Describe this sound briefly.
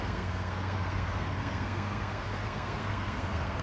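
Steady low rumble of an Embraer Legacy 600's twin Rolls-Royce AE 3007 turbofans on final approach, with a faint thin whine above the rumble.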